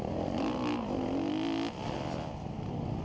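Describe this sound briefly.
Motocross bike engine at full race effort on the onboard microphone, its pitch rising and falling again and again as the rider accelerates out of the turns and shifts through the gears.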